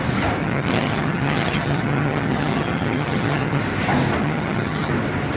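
Facial tissue bag-packing machine running: a steady mechanical clatter with short clacks recurring irregularly.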